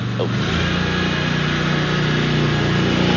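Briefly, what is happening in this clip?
Motor vehicle engine idling steadily.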